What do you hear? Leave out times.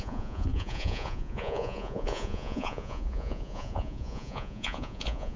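Close-up chewing and crunching of crunchy hard-shell tacos: an irregular run of sharp cracks and crackles mixed with chewing.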